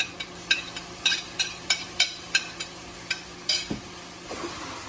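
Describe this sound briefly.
Spices and ginger-garlic paste sizzling as they fry in a pan while a metal spoon stirs.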